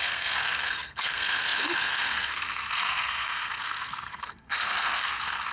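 RC buggy's drivetrain run under throttle in three bursts with a harsh ratcheting of gear teeth skipping, the sign of a cracked rear differential bevel gear.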